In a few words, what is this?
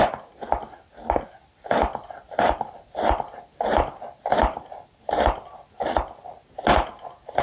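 knife chopping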